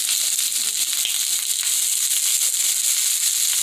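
Asparagus spears frying in olive oil in a skillet: a steady sizzle full of small crackling pops, with one sharper click about a second in.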